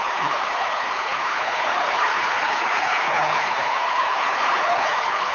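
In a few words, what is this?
audience applause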